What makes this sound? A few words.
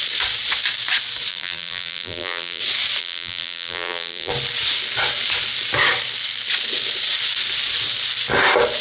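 frying rice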